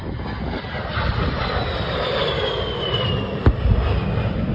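A-10 jet flying past with a steady roar and an engine whine that falls in pitch as it goes by. About three and a half seconds in, one sharp bang of an airshow pyrotechnic explosion, followed by low rumbling.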